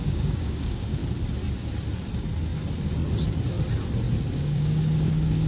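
Car driving on a flooded highway in heavy rain, heard from inside the cabin: steady low road and engine rumble with the hiss of tyres on the wet road. A steady low hum comes in about four and a half seconds in.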